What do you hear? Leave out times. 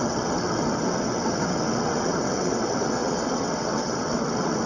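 Steady, loud industrial machinery din of a coke dry quenching plant.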